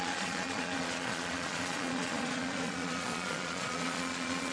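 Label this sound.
race car engine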